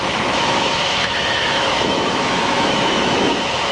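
Steady rush of airflow over a wingtip-mounted camera together with the steady drone of an Extra 300L's six-cylinder engine and propeller in flight.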